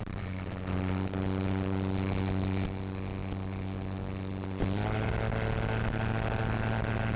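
Electric motor and propeller of an RC Spitfire model running at high power through the takeoff and climb, picked up by the onboard camera as a steady buzzing drone. The tone grows louder about half a second in and steps up slightly about four and a half seconds in, with a few sharp clicks.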